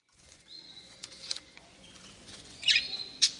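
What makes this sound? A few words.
caged birds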